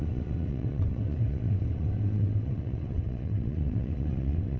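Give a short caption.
Cabin noise of a Bombardier CRJ-900 taxiing: a steady low rumble with the whine of its rear-mounted GE CF34 turbofans, thin tones that rise slowly in pitch.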